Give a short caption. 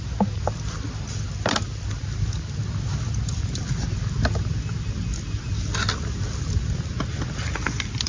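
Handling noise of plastic sauce bottles and their caps over a stone mortar: scattered sharp clicks and taps.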